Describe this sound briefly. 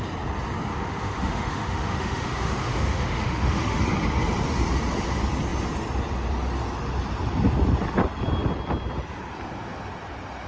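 Interstate highway traffic, with tractor-trailers passing and steady tyre and engine noise.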